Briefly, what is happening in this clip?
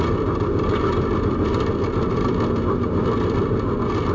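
A tram running on its track, heard from the driver's cab: a steady rumble of wheels on rails and running gear, with scattered clicks.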